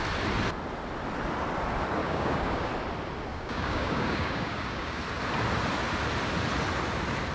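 Sea waves washing onto a sand-and-pebble shore, with wind rushing over the microphone. The sound drops away suddenly near the end.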